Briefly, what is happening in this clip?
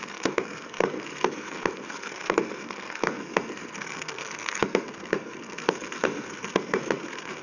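Aerial fireworks display.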